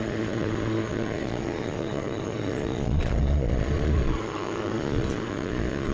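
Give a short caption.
Air compressor running with a steady hum, with louder rubbing and thumping a few times from the fat bike tyre being handled on the wheel.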